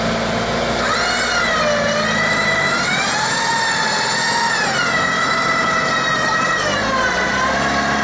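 Land Rover Defender running, with a steady low engine note. From about half a second in until near the end, a high whine slowly rises and falls in pitch several times over it.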